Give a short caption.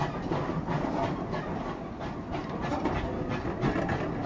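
GWR 0-6-0 pannier tank locomotive and its coaches rolling slowly past.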